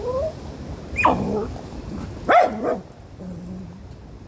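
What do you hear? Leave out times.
Dogs giving a handful of short whines and yips, some rising in pitch.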